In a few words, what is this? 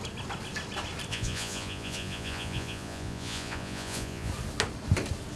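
garage door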